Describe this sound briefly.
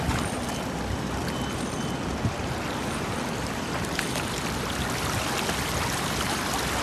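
Shallow seawater washing and lapping over a rocky reef shelf at the shoreline, a steady wash with a few faint clicks.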